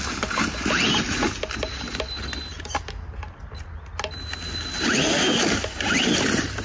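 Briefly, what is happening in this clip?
Small off-road vehicle driving over the forest floor: irregular crunching and knocking.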